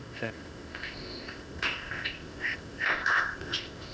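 Plastic blade cap being screwed onto the hub of a Silvercrest STV 30 A1 desk fan: a few faint plastic clicks and scrapes, one a little under two seconds in and a louder cluster around three seconds.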